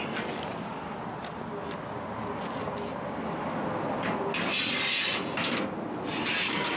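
A metal motorcycle-trailer loading ramp being handled and stowed, giving three short scraping, clanking bursts between about four and a half and six and a half seconds in, over a steady background hum.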